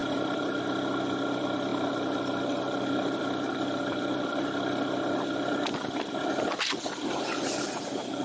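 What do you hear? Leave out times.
Honda FTR223's 223 cc air-cooled single-cylinder four-stroke engine running steadily on a long downhill stretch, with wind and road noise on a bike-mounted camera.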